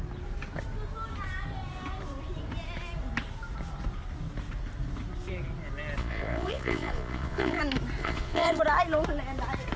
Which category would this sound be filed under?
Soundscapes > Urban